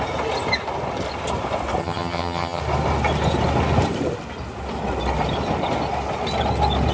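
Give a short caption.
Heavy diesel earthmoving machinery running steadily under load, a constant low engine drone with scattered high metallic squeaks and clanks.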